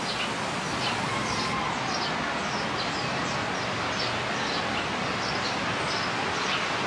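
Garden ambience picked up by a compact camera's built-in microphone: a steady hiss with small birds chirping, short high chirps repeating every fraction of a second.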